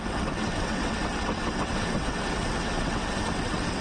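MerCruiser sterndrive engine idling steadily with the Alpha One outdrive shifted into reverse by hand. Along with it runs an odd noise from the transom, which the owner takes for worn U-joints.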